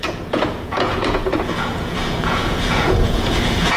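Tall plate stack of a BioTek BioStack microplate stacker being set onto its base: several sharp clicks and rattles in the first second and a half, a sliding rub, then one sharp click near the end as it locks into place.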